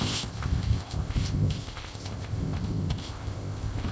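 Footsteps on a leaf-strewn woodland path, with wind rumbling on the microphone of a handheld camera. A few short sharp clicks sound through it.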